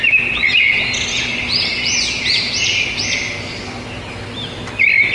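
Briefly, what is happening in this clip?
Birds chirping and singing: a steady stream of high chirps.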